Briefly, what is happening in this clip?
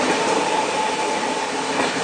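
Two diesel locomotives of a work train passing, their engines running steadily under load, with wheels clicking over the rail joints.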